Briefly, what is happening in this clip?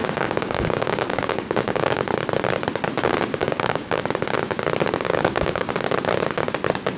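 Starmine fireworks barrage: many shells bursting in rapid succession as a dense crackle of bangs.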